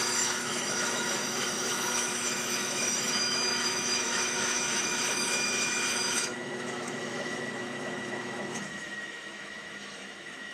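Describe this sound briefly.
Wood-cutting bandsaw cutting a curve through a wooden board.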